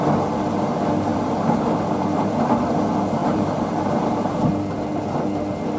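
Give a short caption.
Hoover VisionDynamic front-loading washing machine in its rinse, the drum tumbling wet clothes with a steady motor hum and water sloshing.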